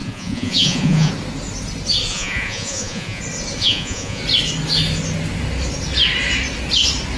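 Small birds chirping: about a dozen short chirps, each falling in pitch, at uneven intervals over a low steady rumble.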